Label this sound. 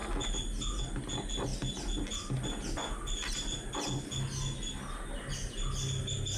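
bird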